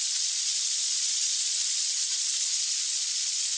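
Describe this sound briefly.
Taro leaves sizzling steadily in a hot pan as they cook in coconut milk.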